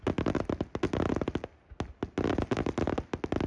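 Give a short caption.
Daytime aerial fireworks shells bursting into dense volleys of many small bangs.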